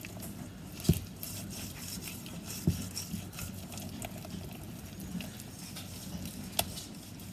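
A whisk stirring thick, wet batter in a stainless steel bowl: a soft, steady slop and patter, with a few dull knocks, the loudest a little over half a second in and about two and a half seconds in.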